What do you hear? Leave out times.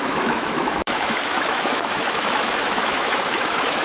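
Shallow rocky stream running over stones: a steady rush and gurgle of flowing water.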